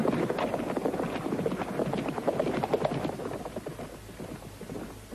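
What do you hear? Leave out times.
Horses galloping over dry ground.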